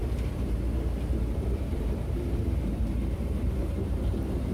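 Steady low rumble of a moving train ride.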